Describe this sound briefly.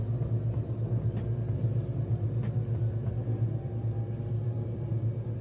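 Steady low rumble of a Long Island Rail Road commuter train in motion, heard from inside the passenger car, with a faint steady hum and a few faint clicks.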